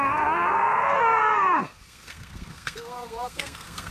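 A man's long, drawn-out vocal groan, held for nearly two seconds and dropping in pitch as it ends. A short, quieter vocal sound follows about three seconds in.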